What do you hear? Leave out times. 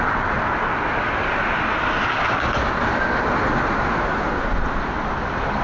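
Road traffic on the street, cars driving past in swells over a steady traffic roar.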